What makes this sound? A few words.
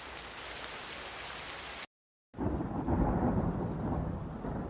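thunderstorm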